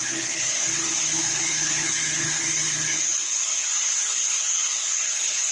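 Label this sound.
mechanical hiss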